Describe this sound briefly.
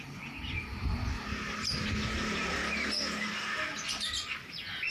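Many small birds chirping continuously, a dense chatter of rapid short high-pitched chirps.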